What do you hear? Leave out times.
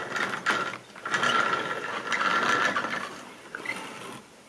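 Model trains running on sectional track: a steady mechanical running noise with wheels clicking over rail joints and points.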